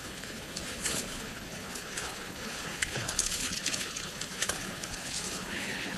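Footsteps crunching through wet storm debris, scattered sharp snaps and crackles over a steady outdoor rush.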